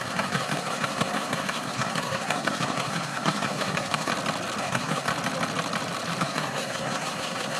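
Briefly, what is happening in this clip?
Western Union Model 2-B telegram printer (Teletype Corporation) running and printing a message onto paper tape, with a rapid, steady mechanical clatter from its printing mechanism.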